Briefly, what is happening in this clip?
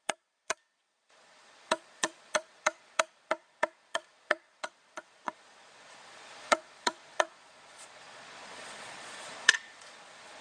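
Axe chopping into a log.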